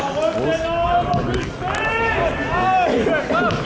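Men's voices shouting calls across a football pitch while play goes on, in rising and falling arcs, loudest in the second half, with a few short knocks among them.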